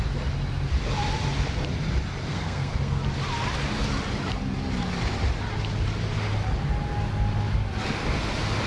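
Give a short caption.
Wind buffeting the microphone over the wash of waves on a beach, with a faint steady low hum underneath.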